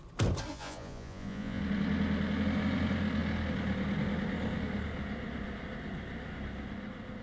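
A car door shuts with a sharp thump about half a second in. Then the compact van's engine starts and runs with a steady low hum, easing off a little near the end.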